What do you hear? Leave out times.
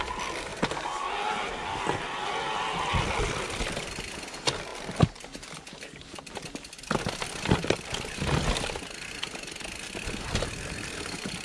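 Mountain bike descending a rocky singletrack trail: tyres rolling over stones and the bike rattling, with frequent sharp knocks from bumps.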